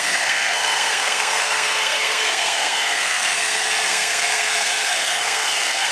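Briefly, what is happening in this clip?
Drybar Double Shot oval blow-dryer brush running steadily: a constant rush of fan and hot air with a faint high whine. The sound shifts slightly now and then as the brush is drawn through long hair.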